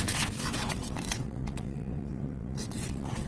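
Thin pages of a softcover Bible being flipped by thumb: soft papery rustling and quick ticks of the page edges. There is a brief quieter gap in the middle.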